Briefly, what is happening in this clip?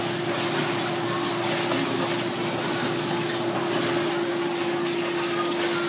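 Kitchen background noise: a steady hiss with a constant mid-pitched hum running under it.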